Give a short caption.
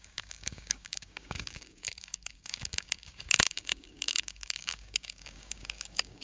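A small piece of broken glass handled between the fingers close to the microphones, giving dense, irregular crackling and sharp clicks with a few louder snaps.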